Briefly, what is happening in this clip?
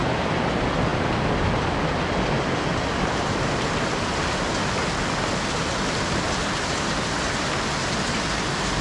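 Hailstorm: hailstones and rain pelting rooftops and the ground in a steady, dense patter.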